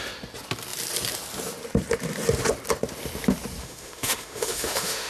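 Cardboard shipping box being opened by hand: flaps scraping and rustling, with a few sharp knocks from about one and a half seconds in.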